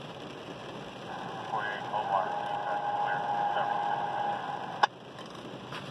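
Radio scanner static hissing, with a faint steady tone in the middle. A sharp click about four and a half seconds in cuts it off.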